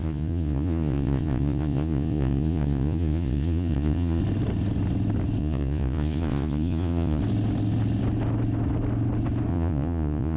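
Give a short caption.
Harley-Davidson V-twin motorcycle engine running under way, a steady engine note.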